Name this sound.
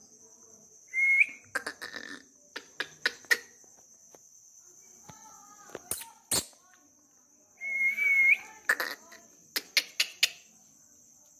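parakeet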